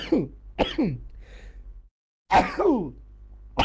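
A person coughing hard in a fit: four harsh coughs, with a short pause after the second.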